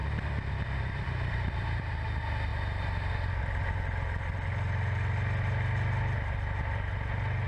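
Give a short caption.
A 2007 Buell XB9SX's air-cooled V-twin running through its stock (original) exhaust while the bike is ridden through bends.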